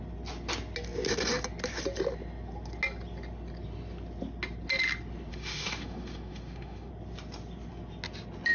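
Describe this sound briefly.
Scattered small clinks and taps of metal and glass on a workbench.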